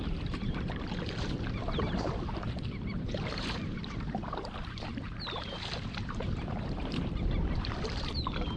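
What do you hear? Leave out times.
Kayak paddle strokes dipping and splashing in the water in a steady rhythm, with water running along the hull.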